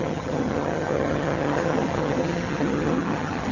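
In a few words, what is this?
road traffic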